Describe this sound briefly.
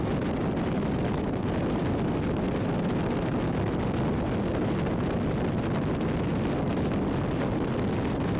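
Loud, steady wind rush on the microphone from a motorboat running at speed, with the boat's motor and hull noise mixed in underneath.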